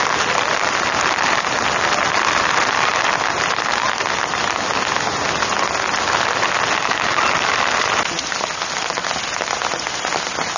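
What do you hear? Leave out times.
Steady rain pattering on foliage and surfaces, with a dense patter of individual drops.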